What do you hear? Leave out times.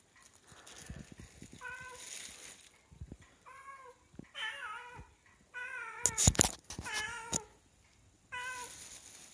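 Siamese cat meowing over and over, about eleven drawn-out meows, begging for the fish it has smelled.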